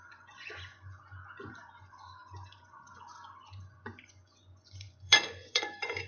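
Wet squishing of raw spice-rubbed chicken pieces being mixed by a gloved hand on a plate. A few sharp knocks come near the end, the loudest about five seconds in.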